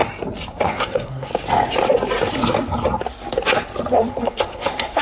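English bulldog chewing and gnawing on the edge of a skateboard deck: irregular clicks and scrapes of teeth on the board.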